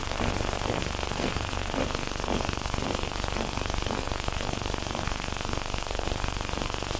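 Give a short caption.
Steady, dense hiss from an old optical film soundtrack.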